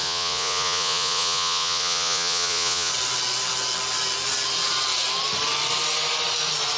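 Electric angle grinder running with a disc on steel, its motor pitch rising and sagging twice as the disc bears on the metal of a grille frame, over a steady grinding hiss.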